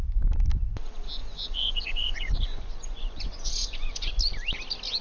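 Low wind rumble on the microphone, heaviest in the first second, then many birds chirping and singing in quick short notes over it.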